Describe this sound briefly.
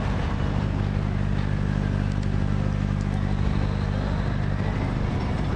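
A boat's engine running steadily at close range.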